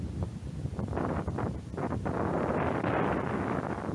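Snow hissing and scraping under a person glissading down a snowfield on their backside. It swells over about two seconds and dies away right at the end as they come to a stop.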